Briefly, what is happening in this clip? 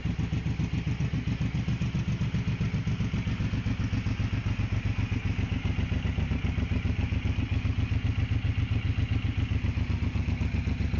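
Suzuki M109R's 1783 cc V-twin idling steadily through a de-baffled exhaust, a loud, even stream of exhaust pulses, recorded close on a mobile phone.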